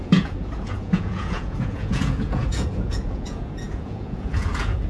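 Footsteps and scattered knocks of people walking along the floor of a Z 24500 double-deck train car, over a steady low hum, with a sharp knock about a third of a second in.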